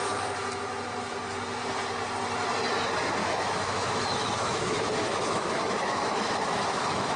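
An EMD diesel locomotive's horn drops in pitch and fades out in the first half-second as the engine passes at speed. Then the coaches of an express train rush by, their wheels clattering over the rail joints louder and louder.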